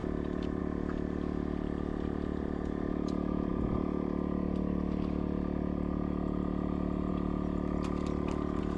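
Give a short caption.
A steady, unbroken engine-like drone at a constant pitch, with a few faint clicks and clatter over it.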